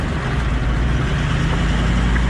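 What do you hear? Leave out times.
Toyota LandCruiser 79 Series engine running at a steady low note, under an even rushing noise.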